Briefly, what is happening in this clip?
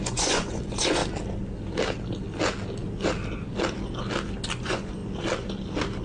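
Chewing and crunching of a mouthful of food throughout.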